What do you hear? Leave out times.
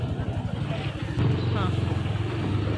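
Street traffic.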